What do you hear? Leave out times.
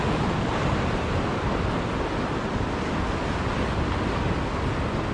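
Sea surf washing and breaking among the concrete tetrapods of a breakwater, a steady rushing wash, with wind buffeting the microphone.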